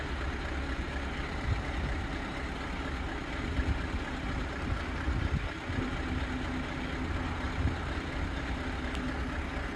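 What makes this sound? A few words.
vehicle engine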